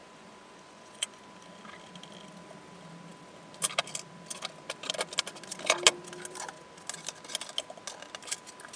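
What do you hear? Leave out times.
Irregular metallic clinks, clicks and light rattles of small parts or tools being handled, in clusters with pauses between, over a steady thin tone.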